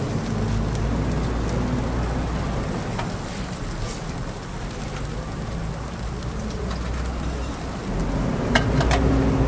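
Steady low rumble of street background noise with a faint hiss, and a couple of sharp clicks near the end as a clear plastic takeout container is handled.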